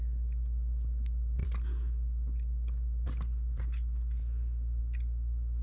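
Utility knife blade slitting the molded plastic that joins the twisted pairs of a tactical Cat6 cable as the cable is pulled through it, giving faint scattered crunching clicks over a steady low hum.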